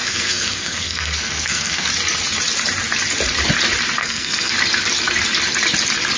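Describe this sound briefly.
Blacktail venison steak frying in hot oil in a pan.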